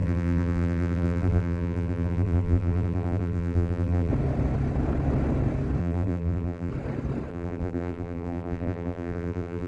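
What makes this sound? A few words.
ATV engine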